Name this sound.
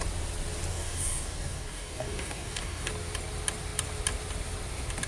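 ratchet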